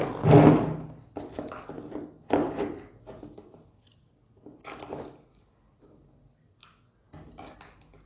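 A metal spoon scraping and knocking in a plastic bowl and against a pipe as damp, powdery rocket-fuel mix is scooped and packed in. It comes as a series of separate scrapes and light knocks, the loudest just under half a second in.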